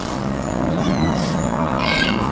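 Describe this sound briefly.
Gulls squawking.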